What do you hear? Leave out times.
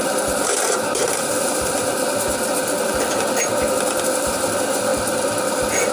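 Chopped noodles and rice frying in a nonstick frying pan with a steady sizzle, while a nylon spatula scrapes and knocks against the pan as the food is stirred and turned.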